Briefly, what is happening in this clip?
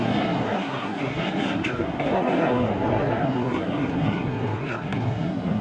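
Boeing 737 airliner's jet engines at takeoff power during the takeoff roll.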